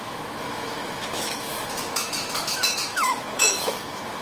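Red toy poodle puppies scuffling in play: a cluster of sharp clicks from their claws on a wooden floor through the middle, with a few brief high squeaks, over a steady background hiss.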